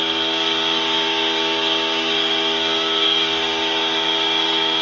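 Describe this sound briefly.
A machine's steady hum with a high whine, unchanging throughout.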